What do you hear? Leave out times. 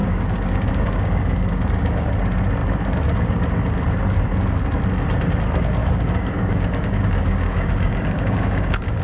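Small boat's engine running steadily under way, with water rushing along the hull.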